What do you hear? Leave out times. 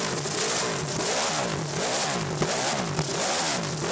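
Ducati Desmosedici MotoGP race bike's V4 engine running loud, its throttle blipped over and over so the revs rise and fall continuously. A few sharp pops stand out.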